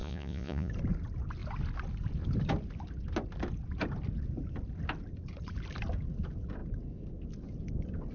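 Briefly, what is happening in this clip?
Choppy water slapping against a small wooden boat's hull, with wind buffeting the microphone and scattered sharp knocks.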